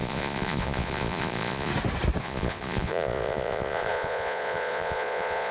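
Steam locomotive 3016 working hard, its exhaust chuffing. About three seconds in, its steam whistle sounds one long blast with several tones together, held to the end.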